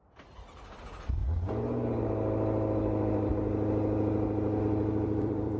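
A car engine sound fades in, then runs steadily at an even pitch from just over a second in, as a rumbling drone.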